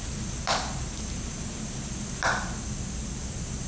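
Two sharp clicks, a little under two seconds apart, the second slightly louder, over a faint low hum.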